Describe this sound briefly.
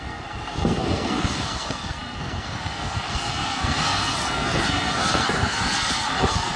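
Heavy diesel machinery running.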